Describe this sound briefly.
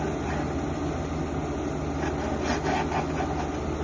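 Hyundai PC220 crawler excavator's diesel engine running steadily under load as the machine tracks down off a trailer onto a gravel pile.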